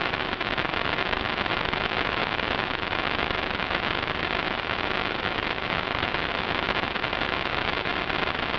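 Steady, even hiss of static with no motor or propeller tone in it, from the audio channel of an analog FPV video link.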